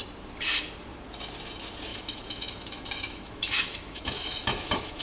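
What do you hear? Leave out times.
Handfuls of dry noodles rustling in an aluminium colander and dropping into a pot of hot salted water, in several crackly bursts.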